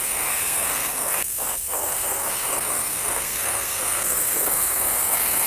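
Airbrush spraying paint: a steady, high hiss of air and paint mist, broken by two short gaps about one and a half seconds in and a little louder from about halfway through.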